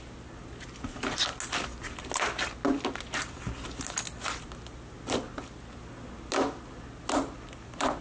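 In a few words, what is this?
slime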